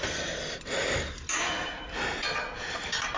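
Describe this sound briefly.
A tower climber breathing hard, in several heavy breaths, with the clink and rub of metal climbing hardware on the steel tower.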